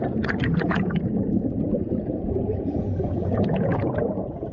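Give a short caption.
Underwater sound of scuba divers breathing through their regulators: exhaled bubbles rush and gurgle past the camera over a constant low rumble of water.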